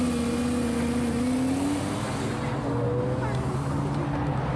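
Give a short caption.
Sports-car engines idling and pulling away.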